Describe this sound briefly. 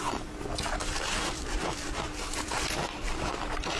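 Close-up crunching and chewing of compacted shaved ice bitten from a hand-held chunk: a dense run of sharp cracks and crackles, over a steady hum.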